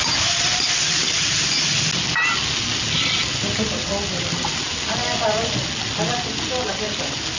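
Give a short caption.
Spice paste frying and sizzling in a steel kadhai, with a steel ladle scraping and clicking against the pan as it is stirred.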